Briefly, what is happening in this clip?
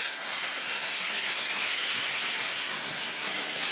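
A freight train of open-top hopper cars rolling past, its wheels clicking over the rail joints, with some wheel squeal.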